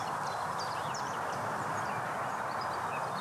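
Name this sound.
crow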